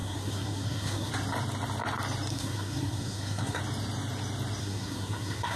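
Room tone with a steady low hum and a few soft clicks or taps: one about two seconds in and two close together near the end.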